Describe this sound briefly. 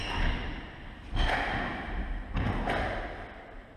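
Squash rally.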